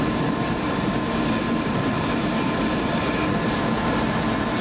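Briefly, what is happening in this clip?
Rhaetian Railway narrow-gauge electric train running along the line, heard from inside the driver's cab: a steady rumble of wheels on rail, with a few short high squeals from the wheels.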